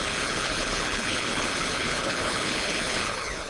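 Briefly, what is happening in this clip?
Electric drill running at low speed, its twist bit boring a hole into a PVC pipe.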